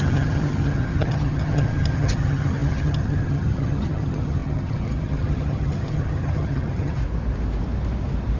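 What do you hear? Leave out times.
Road traffic: motor vehicles passing on the street, with a low engine rumble and tyre noise.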